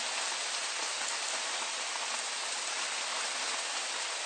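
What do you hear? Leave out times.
Steady soft rain falling, an even hiss made of many small drops.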